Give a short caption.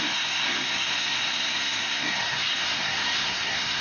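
Cordless drill running flat out with a small abrasive wheel in its chuck, grinding down the steel tab of a brake pad's backing plate: a steady high motor whine over a grinding hiss. The tab is being ground so that a pad that fits a little tight will slide into the caliper bracket.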